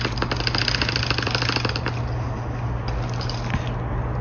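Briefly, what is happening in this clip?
Kittens playing, making scattered scrabbling, clicking and scraping noises over a steady low hum.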